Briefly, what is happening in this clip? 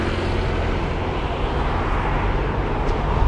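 A car driving on the road: steady tyre and wind noise over a low rumble.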